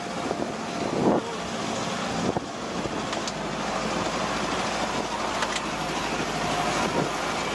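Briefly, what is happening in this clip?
Hired four-wheel-drive truck driving up a steep mountain road, its engine and road noise heard from on board.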